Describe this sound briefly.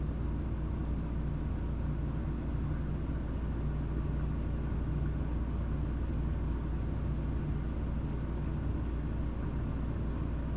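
Steady low rumbling hum.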